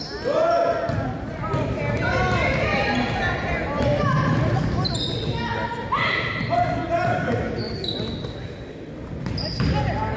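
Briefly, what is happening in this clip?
A basketball being dribbled on a hardwood gym floor during play, with repeated bounces, among players' and spectators' voices that echo in the large gym.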